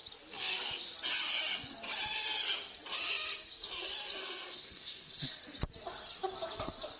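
Micro piglet squealing over and over as it is picked up and held, the calls high-pitched and about half a second each. A single sharp knock sounds about two-thirds of the way through.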